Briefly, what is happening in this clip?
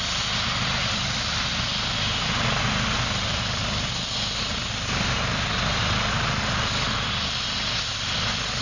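Eurocopter EC135 air-ambulance helicopter running with rotors turning, its twin turbines giving a steady high whine over the rotor noise.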